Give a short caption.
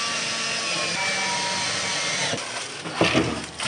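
Cordless drill/driver driving screws into a metal hinge on a wooden door panel: the motor whines up to speed and holds in a string of short runs. Before that there is irregular clatter of parts being handled.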